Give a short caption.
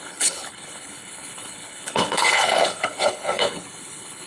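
A glass pan lid clattering as it is set onto a metal pan.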